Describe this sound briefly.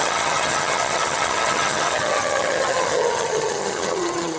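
Electric hub motor of a small 36-volt e-bike, spun up under throttle.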